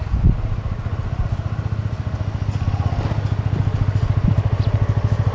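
Honda CBR150R's single-cylinder four-stroke engine running at low revs with a steady, even putter as the motorcycle rolls slowly toward the camera, growing gradually louder as it nears.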